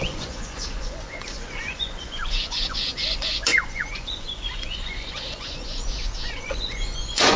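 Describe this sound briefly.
Birds chirping.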